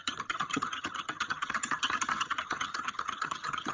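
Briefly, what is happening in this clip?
Metal spoon stirred fast in a small ceramic cup, clinking rapidly against its sides as it whisks a soapy liquid mixture.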